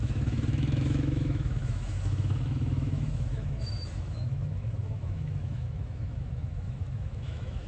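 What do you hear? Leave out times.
City street traffic.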